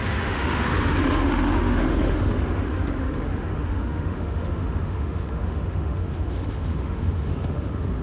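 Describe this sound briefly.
A car passing on the road.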